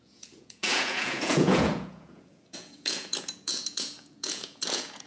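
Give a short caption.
Glass iced-coffee tumbler handled on a stone countertop.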